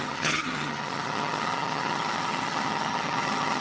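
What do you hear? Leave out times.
Air compressor running steadily.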